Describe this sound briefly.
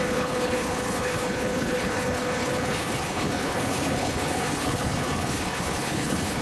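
Fully automatic horizontal waste paper baler running: a steady machine hum with a constant whine in it.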